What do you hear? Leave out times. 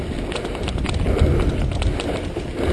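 Mountain bike rolling along a dirt track: tyres on loose dirt with frequent small clicks and rattles from the bike, over a steady low rumble.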